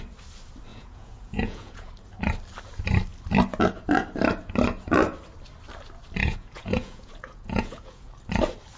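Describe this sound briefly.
Domestic pig grunting: a long series of short grunts.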